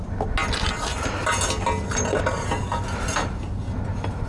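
A bent length of metal electrical conduit being handled and test-fitted, giving a few scattered metallic clinks and knocks.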